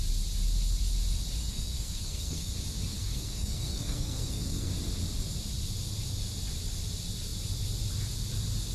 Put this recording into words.
Cicadas cry, Traffic Sound, hot weather, Road construction Sound, Sony PCM D50+ Soundman OKM II